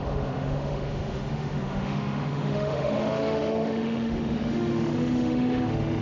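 Historic race car engines running hard on track, a strong engine note holding and shifting slightly in pitch as the cars pass and drive through a bend.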